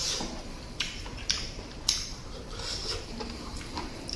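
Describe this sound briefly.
A person chewing food close to the microphone, a run of soft wet clicks and smacks.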